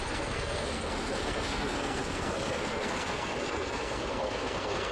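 RAF Chinook tandem-rotor helicopter flying past. Its rotors beat fast, with the steady high whine of its turbine engines over the top.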